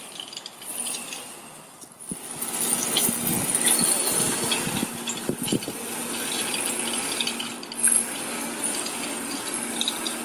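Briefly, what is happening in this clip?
Pulse Performance EM-1000 kids' electric motorcycle riding across a grass lawn: a steady low motor hum with clicking and rattling over a rushing noise.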